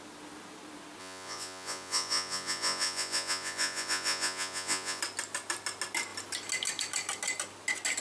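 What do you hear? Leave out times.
A wire whisk beating an egg in a ceramic ramekin.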